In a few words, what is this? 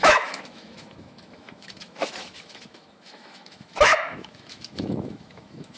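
dog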